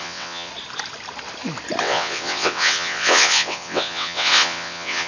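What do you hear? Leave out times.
Hands groping and splashing in shallow muddy ditch water: irregular splashes and sloshes.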